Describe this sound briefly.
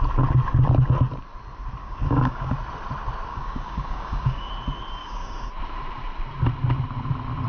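River water.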